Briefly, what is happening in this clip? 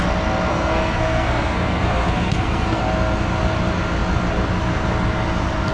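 Soccer balls being kicked in a goalkeeping shot drill: a few sharp thuds.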